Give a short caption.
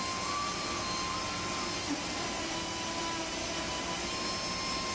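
High-speed router spindle on a Panasonic robot arm trimming a moulded plastic part: a steady, loud machine noise with a whine whose pitch shifts slightly as the cut goes on, and a few short sharp ticks.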